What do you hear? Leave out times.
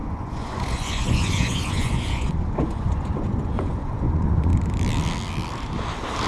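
Wind buffeting the microphone as a steady low rumble.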